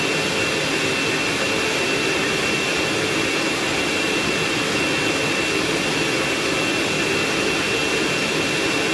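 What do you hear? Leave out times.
Countertop blender motor running steadily at full speed with a high whine, blending a ginger mixture into liquid.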